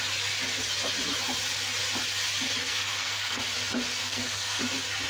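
Mushrooms, capsicum and tomato sizzling in a hot non-stick wok while a spoon stirs the spices through, with soft scraping strokes against the pan and one louder knock about three and a half seconds in.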